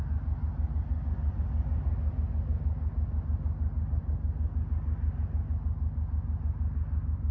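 Subaru Impreza STi Type UK's forged 2.5-litre turbocharged flat-four (boxer) engine idling steadily. Heard from the exhaust side as an even, low pulsing burble.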